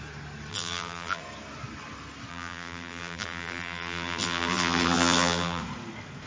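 A spoon and wooden pestle knock lightly against a clay mortar a few times while papaya salad is mixed and scooped, over a steady low hum. About four seconds in, a rush of passing traffic swells and fades.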